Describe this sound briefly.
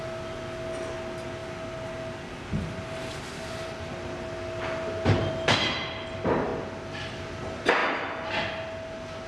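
Workshop background: irregular knocks and bangs, about eight of them, over a steady high hum.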